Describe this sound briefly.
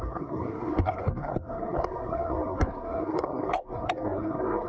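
Muffled, steady rush of water heard underwater in a swimming pool as swimmers stroke and kick past.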